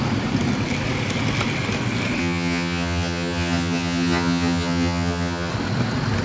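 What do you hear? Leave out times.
HO-scale model steam locomotive and its freight wagons running along sectional track. There is a steady electric-motor whir with a whine that swells and fades, and the wheels click over the rail joints.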